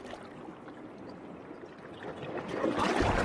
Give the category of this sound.
Soundscapes > Nature